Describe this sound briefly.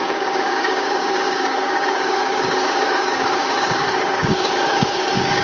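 Toro eFlex battery-electric walk-behind reel mower, fitted with a groomer unit, running while cutting grass: a steady motor whine over the rasping hiss of the spinning cutting reel.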